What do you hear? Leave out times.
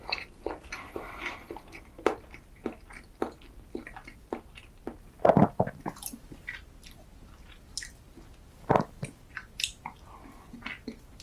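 Close-miked chewing of soft chocolate-glazed layer cake: wet mouth smacks and sharp clicks in an irregular run, with a few louder strokes.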